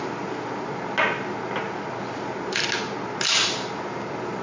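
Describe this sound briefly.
SIG Sauer P238 .380 pistol being unloaded by hand, its slide racked back and let go again and again.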